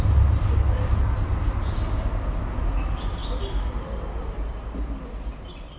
shouzu, china, bells - shouzu, china, drum
drum, tower, play, china, shouzu